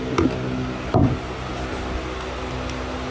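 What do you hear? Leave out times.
Hard plastic knocks and taps as the car's blower intake housing parts are handled and fitted.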